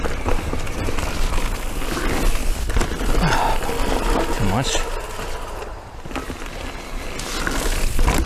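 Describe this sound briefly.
Electric mountain bike being ridden over a bumpy dirt trail: wind rumble on the camera microphone, with the bike rattling and knocking over the ground.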